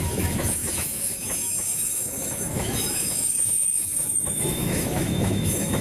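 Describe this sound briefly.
Argo Parahyangan passenger coaches rolling past on a curve: steady rumble of steel wheels on the rails, with high-pitched wheel squeal coming and going.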